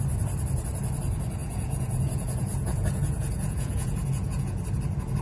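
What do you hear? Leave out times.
Coloured pencil shading on paper: a soft, steady scratching of the pencil lead stroking back and forth.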